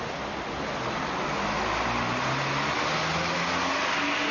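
City street traffic noise, with a vehicle's drone climbing slowly in pitch from about one and a half seconds in.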